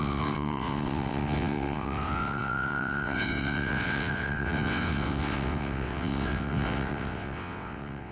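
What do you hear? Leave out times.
Double-stack intermodal freight cars rolling past close by, wheels rumbling on the rails.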